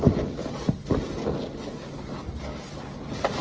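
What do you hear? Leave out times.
Perforated car wash sponge full of thick laundry-detergent foam being squeezed and kneaded by hand.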